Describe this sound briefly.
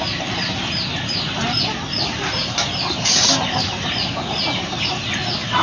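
Chickens clucking in the background.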